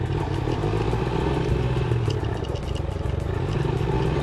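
Motorcycle engine running at low riding speed, its pitch swelling and easing a little, with scattered light clicking and rattling over the rough lane.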